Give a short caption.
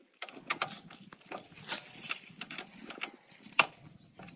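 Socket ratchet wrench clicking in irregular runs as a nut is loosened and spun off a motorcycle's long through-bolt, with a few sharper metal knocks.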